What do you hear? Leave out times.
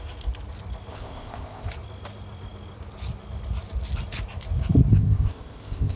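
Small white dog making excited sounds while heading for a car ride, mostly faint.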